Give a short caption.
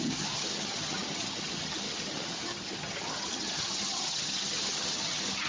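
Batter-coated snacks deep-frying in hot oil: a steady sizzle, with a few sharp knocks.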